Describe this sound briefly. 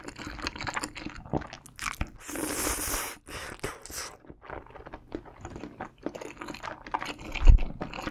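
Close-miked eating: ramen noodles and rice cakes in spicy tteokbokki sauce being slurped and chewed. Wet chewing clicks run throughout, with a few longer slurps.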